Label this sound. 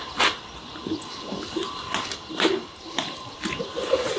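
grill handling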